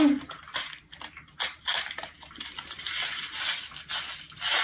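Cardboard Nerds candy box being handled, its second compartment's flap pried open with a few sharp clicks, then a longer stretch of the small hard candies rattling as they are shaken out of the box.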